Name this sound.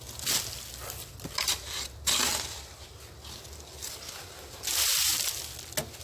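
hoe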